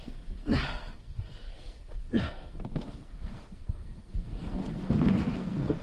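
A canoe being dragged by its bow rope over dirt and leaf litter: the hull scrapes and rustles, with two short downward-sliding squeals early on, and a louder, steadier scraping rush in the second half as it slides along the bank.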